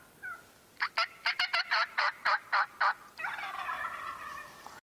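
Wild turkey calling: a few soft yelps, then from about a second and a half in a loud, rapid run of about ten notes, then a harsher rolling call that cuts off suddenly shortly before the end.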